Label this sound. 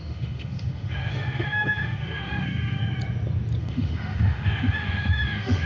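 rooster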